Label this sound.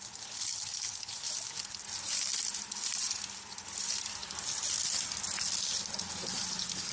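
hose water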